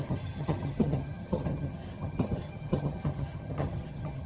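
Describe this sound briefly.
Sydney Trains Tangara electric multiple unit running past, its wheels clacking over the rail joints amid a steady low rumble.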